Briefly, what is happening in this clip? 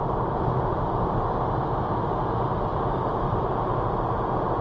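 Car driving at motorway speed, heard from inside the cabin: steady tyre and road noise with engine hum, broken by two brief light thumps.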